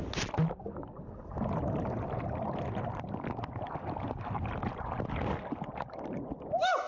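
A person jumping feet-first into a deep swimming hole, heard from a camera carried into the water: rushing air in the fall, the splash of entry about half a second in, then muffled underwater gurgling and rumbling for several seconds. A short shout near the end.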